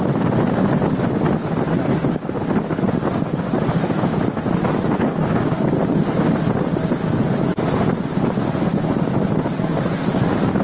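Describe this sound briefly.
River boat under way: water rushing along the hull and wind buffeting the microphone over the engine.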